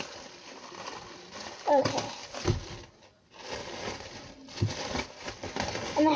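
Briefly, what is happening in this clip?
Thin plastic bag crinkling and rustling as slime is handled and pulled out of it, with many small crackles.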